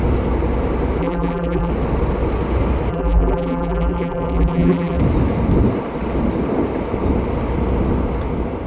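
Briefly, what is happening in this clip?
Class 159 diesel multiple unit's underfloor diesel engines running steadily as the train pulls away.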